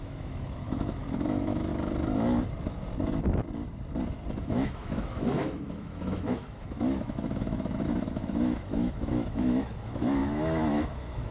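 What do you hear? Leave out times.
Off-road enduro motorcycle engine revving up and down as it is ridden, its pitch rising and falling again and again, with frequent short knocks and a constant rushing noise over it.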